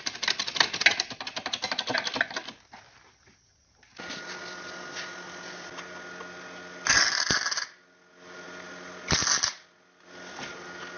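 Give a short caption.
MIG welder tacking a steel gearbox-mount bracket onto a tube frame.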